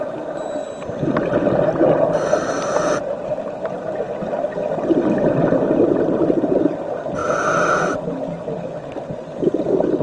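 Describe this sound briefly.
Scuba diver breathing underwater through a regulator.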